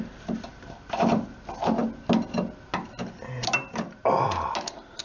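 Steel roller chain clinking and rattling in irregular bursts as it is fished and pulled into place with a flexible pickup tool, with a louder clatter about three and a half seconds in.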